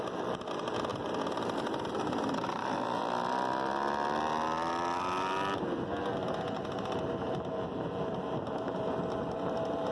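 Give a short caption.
Motorcycle engines running on a group ride.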